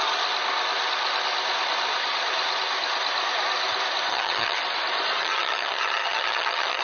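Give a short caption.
Machinery running steadily with a continuous mechanical noise, the kind an engine or gearbox makes under way.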